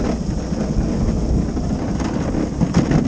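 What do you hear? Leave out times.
Gravity luge cart rolling fast down a paved track: steady rumble of its wheels on the surface, with wind buffeting the microphone and a few short knocks along the way.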